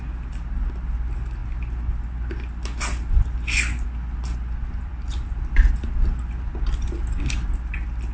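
Close-up eating sounds from a person eating chicken by hand: a few short, wet mouth smacks and clicks from chewing, scattered over a low steady hum.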